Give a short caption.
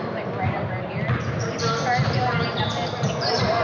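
Indistinct chatter of players and spectators echoing in a large gymnasium, with a basketball bouncing on the hardwood court.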